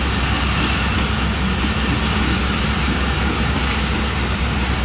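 Pakistan Railways ZCU-30 diesel-electric locomotive running with a steady low engine rumble as it hauls its train slowly along, mixed with the even rushing noise of the moving train.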